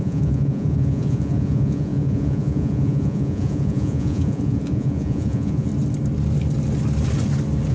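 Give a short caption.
Scania K420 coach engine droning steadily under way, heard from inside the passenger cabin along with tyre and road noise.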